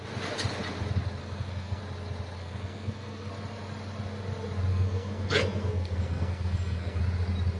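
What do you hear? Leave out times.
Excavator bucket dumping a load of earth and rock into a steel dump-truck bed.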